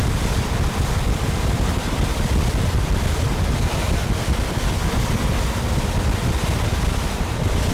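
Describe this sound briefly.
Wind rumbling heavily on the microphone over rushing water aboard a 335 Everglades center-console boat running at speed, being taken up to about 25 miles an hour. A faint steady engine hum runs underneath.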